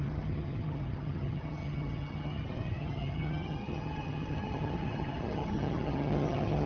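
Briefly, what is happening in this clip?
A Market-Frankford Line subway train pulling away from the platform.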